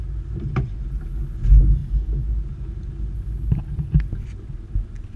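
Knocks and clatters of a creel being handled in a small open boat, over a steady low rumble. A heavy thump about one and a half seconds in and a sharp tap near the end.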